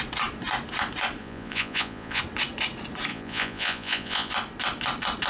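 Sandpaper rubbed in short back-and-forth strokes against a small plastic model tank turret, about four scratchy strokes a second with a brief pause about one and a half seconds in. It is smoothing away small rough spots and leftover plastic on the part's sides.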